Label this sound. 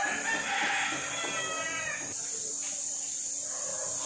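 rooster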